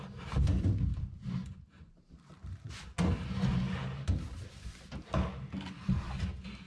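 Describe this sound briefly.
Irregular knocks, thumps and sliding as a drawer-type microwave is manoeuvred and pushed into its cut-out in a kitchen island cabinet. The sheet-metal body bumps and scrapes against the opening.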